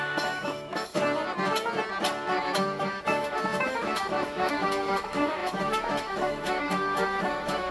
Berlin - Gudruns Kulturraum, Klezmer sounds
the recordist, on his way home, was attracted by klezmer like sounds in front of Gudruns Kulturraum.